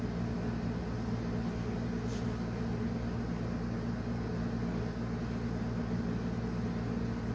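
Steady low background hum, with a brief faint hiss about two seconds in.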